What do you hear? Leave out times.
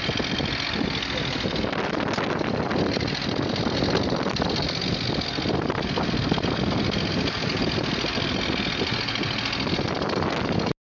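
Speedboat engine running steadily while towing a parasail, mixed with wind buffeting the microphone.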